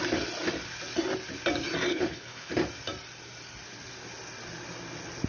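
Metal spoon stirring liver curry in an aluminium pot, clinking and scraping against the pot several times in the first half, the loudest clink about two and a half seconds in. Under it runs a steady sizzle of the curry cooking.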